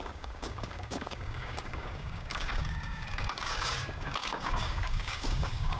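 Nailed wooden shipping crate being pulled apart by hand: the lumber frame creaks and cracks, with a run of sharp snaps and knocks from about halfway through as the nailed joints give way.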